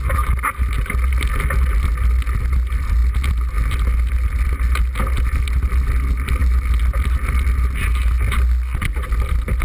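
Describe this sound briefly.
Wind buffeting the microphone of a handlebar-mounted camera on a mountain bike riding downhill, a steady heavy rumble, with frequent small knocks and rattles from the bike jolting over rough ground.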